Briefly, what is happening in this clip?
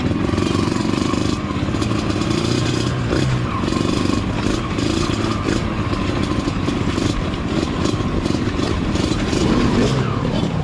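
Dirt bike engines running at low speed along a rough trail, with clattering knocks from the bikes over the bumpy ground.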